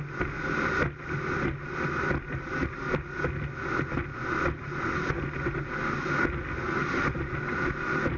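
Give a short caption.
Speedboat engines running steadily at high speed, with wind buffeting the microphone in rapid gusts.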